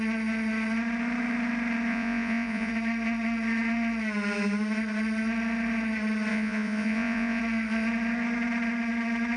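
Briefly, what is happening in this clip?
Quadcopter drone's motors and propellers whining steadily, heard close up from its onboard camera.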